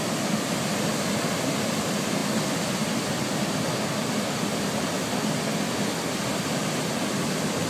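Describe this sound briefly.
Tall waterfall, a steady, loud rush of falling water.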